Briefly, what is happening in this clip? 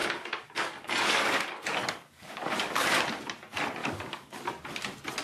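Paper shopping bags and tissue paper crinkling, rustling and tearing in quick bursts as a beagle noses into them and rips them with its mouth and paws.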